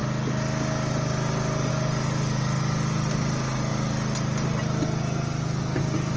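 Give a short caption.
Small fishing boat's engine running steadily at a constant low pitch, with a few light clicks over it.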